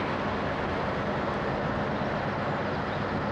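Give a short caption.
Diesel propulsion engine of a 1976 inland container freighter (1320 hp) running steadily as the ship moves slowly past close by, giving an even, low drone.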